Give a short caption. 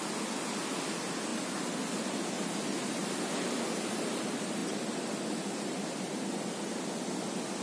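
Ocean surf breaking on a sandy beach.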